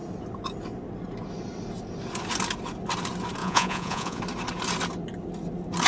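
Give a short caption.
Close-up eating sounds: chewing fried cheese curds.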